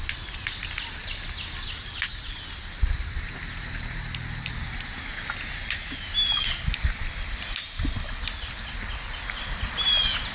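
Outdoor ambience: a steady, high insect drone like crickets, with two short bird chirps and scattered small clicks over a low rumble.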